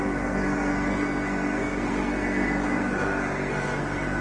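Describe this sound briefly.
Steady electrical hum: a low drone with several fixed tones and fainter higher tones above it, unchanging throughout.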